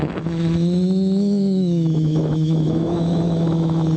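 Quadcopter's electric motors and 10-inch plastic propellers (1045 blades) humming steadily as it lifts off and climbs, heard from the onboard camera. The pitch rises briefly about a second in, then settles.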